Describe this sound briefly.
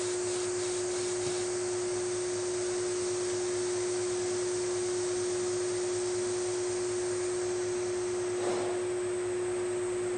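A steady hum on one pitch runs throughout. Over it.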